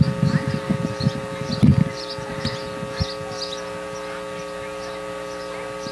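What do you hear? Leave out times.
Low, steady electrical hum from an open sound system, with faint short high chirps repeating throughout.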